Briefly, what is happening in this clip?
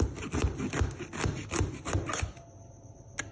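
A knife scoring a baked semolina cake in a metal loaf tin.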